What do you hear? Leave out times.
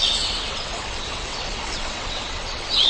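Small birds chirping in short, high calls scattered throughout, over a steady background hiss.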